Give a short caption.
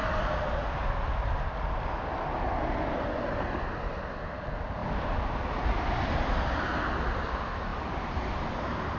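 Riding noise from a camera on a moving bicycle: wind rumbling on the microphone and tyres on asphalt, with cars passing now and then on a road alongside.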